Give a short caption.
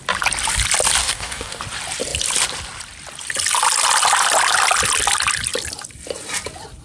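Hands swishing fresh leafy greens through a bowl of water.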